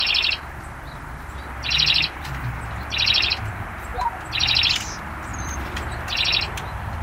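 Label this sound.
chirping animal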